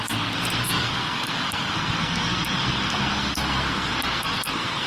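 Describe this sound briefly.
Typing on a computer keyboard: short key clicks in irregular spurts with pauses between, over a steady faint hiss.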